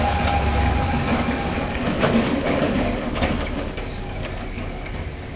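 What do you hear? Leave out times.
Home-built electric lawn tractor pulling away over bumpy ground: a short electric-motor whine with rumbling, rattles and knocks from the machine, fading as it drives off.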